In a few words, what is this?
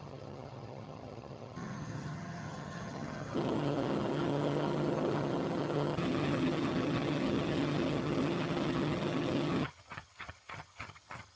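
jet aircraft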